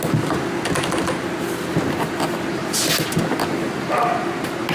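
Computer keyboard and mouse clicking: scattered, irregular clicks, with a brief hiss about three seconds in.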